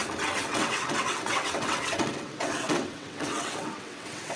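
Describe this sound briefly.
Steel ladle stirring thick, sticky rice halwa in a stainless steel pot, scraping the metal bottom and sides in a run of short irregular scrapes.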